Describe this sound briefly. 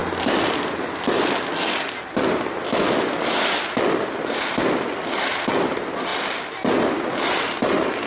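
Aerial fireworks display going off constantly.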